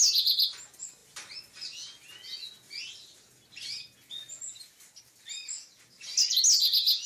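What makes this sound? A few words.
finch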